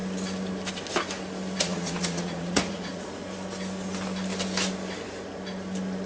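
A person eating crispy fried potato snacks: scattered faint crunches and light clicks, over a steady low hum.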